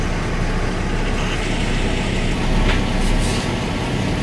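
Car engine running, heard from inside the cabin as a steady low rumble, slightly louder about three seconds in.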